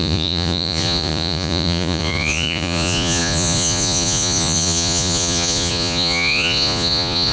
Soundscapes > Nature
A gentle rain and thunderstorm in a backyard of a rural town in Panama. Lots of various birds as well.